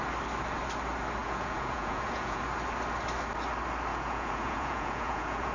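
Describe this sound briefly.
Steady roar of an airliner cabin.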